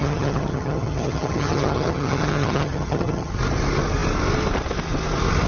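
Wind rushing over the microphone of a motorcycle riding at speed, with the steady drone of the bike's KTM RC 390 single-cylinder engine underneath.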